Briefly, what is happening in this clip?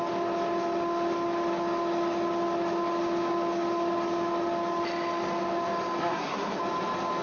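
YC1650-5C flexographic printing press for corrugated carton face paper running steadily: a constant machine hum with several steady tones over an even whirring noise.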